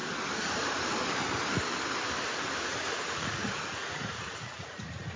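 Sea surf washing up a sandy beach as a steady rush, with wind buffeting the microphone in low, irregular gusts.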